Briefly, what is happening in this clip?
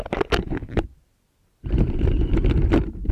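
Radio-controlled truck driving.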